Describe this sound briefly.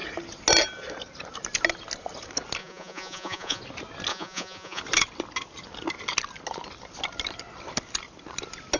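Eating seafood stew: wet chewing and slurping of shellfish, with frequent clicks and clinks of chopsticks and shells against plates and the pan.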